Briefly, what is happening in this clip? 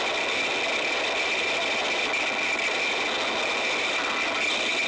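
Harsh noise wall: a dense, loud, unchanging roar of distorted noise with a bright hissing band up high and little bass.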